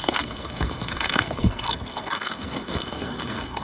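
Someone crunching and chewing kettle corn close to the microphone: irregular crisp crunches throughout.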